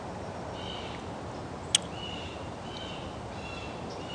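A bird chirping: a string of about six short, high notes over faint outdoor background noise, with one sharp click about two seconds in.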